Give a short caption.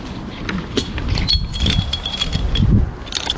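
Metal climbing hardware clinking and jangling.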